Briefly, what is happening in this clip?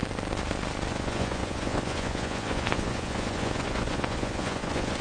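Surface noise of an old film soundtrack with no programme sound: steady hiss and crackle with scattered clicks and pops over a low hum.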